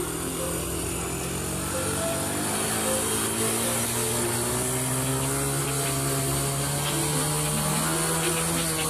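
Honda ATV engine running under way, its pitch climbing steadily as it accelerates through the middle and easing off near the end.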